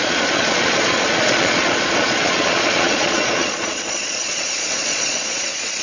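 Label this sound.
power tool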